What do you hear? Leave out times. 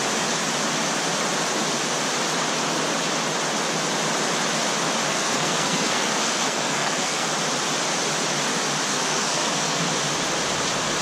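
Heavy typhoon rain pouring down in a steady, even hiss.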